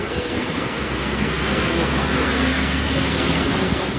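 A motor running with a steady low hum, starting about a second in and cutting off just before the end, over background voices.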